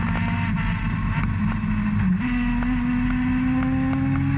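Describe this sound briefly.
Open-wheel race car's engine running hard at speed, heard from the cockpit with wind rush. Its pitch climbs slowly and jumps abruptly a few times as the driver changes gear.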